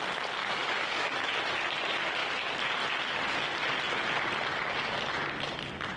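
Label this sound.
applause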